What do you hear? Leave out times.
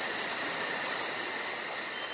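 Insect chorus chirring steadily.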